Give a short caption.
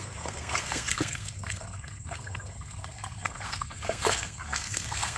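Shallow muddy water sloshing and splashing in irregular bursts as hands grope through it to feel for fish.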